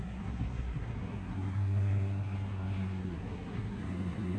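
Engines of cars and a pickup truck driving slowly past at low speed. A deep, steady engine note comes up about one and a half seconds in and gets louder.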